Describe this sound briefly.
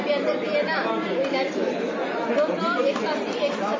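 Chatter: several people talking at once in a large room, with a woman's voice among them.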